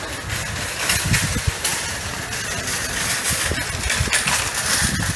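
Motorboat engine running under way, with wind buffeting the microphone in irregular low thumps.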